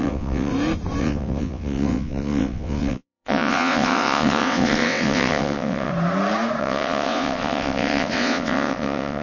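Jeep Cherokee XJ engine revving hard in quick repeated rises, about two a second, as the wheels spin in sand. After a brief cut to silence, an XJ's engine is held at high revs while it spins on pavement with tire squeal, its pitch dipping once and climbing again.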